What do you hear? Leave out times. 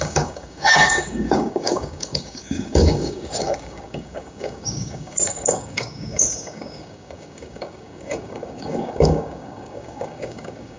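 Hands fitting a connecting wire into a galvanometer's binding-post terminal: scattered small clicks and rustles of wire and metal.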